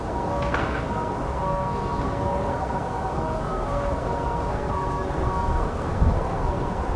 Köln, Maastrichter Str., backyard balcony - street organ, morning ambience
a street organ is playing somewhere around, then slowly disappearing, heard in the backyard
(Sony PCM D50)